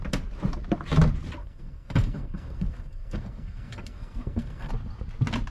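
Irregular knocks, clunks and rattles of a Cessna 401 cabin seat being worked loose and lifted off its metal floor rails, with several heavier thuds among lighter clicks.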